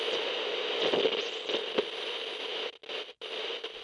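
Crackling, hissing static with scattered clicks, cutting out twice for a moment about three seconds in.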